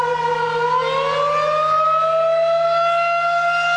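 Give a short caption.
Federal Signal 2001-SRN rotating electromechanical warning siren sounding the attack signal.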